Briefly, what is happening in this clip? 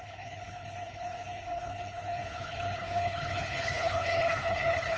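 Freight train approaching and passing.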